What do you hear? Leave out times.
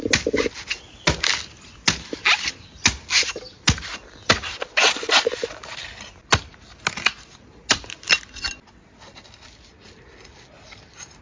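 A heavy cleaver chopping into the fibrous husk of a young coconut.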